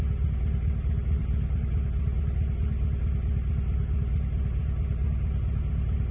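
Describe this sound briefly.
A steady low rumble with a faint hiss above it, unchanging and without distinct events.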